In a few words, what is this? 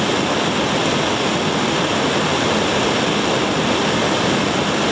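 rocket engine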